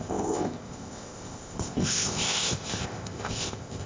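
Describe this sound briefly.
Female cat in heat purring steadily while being stroked, giving about five short calls spread through.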